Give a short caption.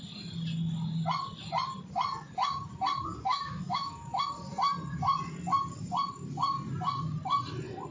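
White-breasted waterhen calling.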